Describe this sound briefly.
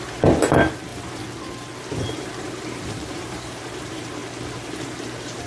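Pan of ground venison with diced potatoes and carrots simmering, a faint steady bubbling hiss.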